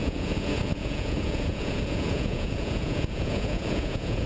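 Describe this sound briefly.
Motorcycle riding at a steady speed: the engine runs evenly under a loud, constant rush of wind noise on the mounted camera's microphone.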